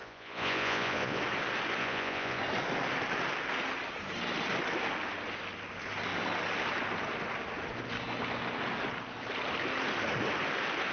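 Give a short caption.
Small waves breaking and washing up a sandy beach.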